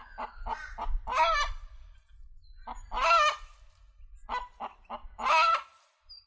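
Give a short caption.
Chicken alarm call.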